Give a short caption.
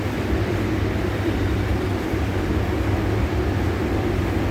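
Fiat-Materfer subway train on Subte Line E approaching the station through the tunnel: a steady low hum and rumble that slowly grows louder as the train nears the platform.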